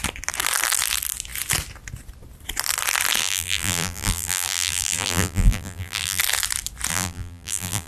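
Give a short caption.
A clay macaron being broken open, squeezed and pulled apart by hand, its crust cracking and tearing in repeated crackly bursts.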